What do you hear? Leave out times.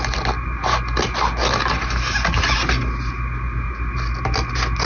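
Scissors snipping through paper, faint and irregular, with short sharp clicks of the blades and rustles of the sheets being handled.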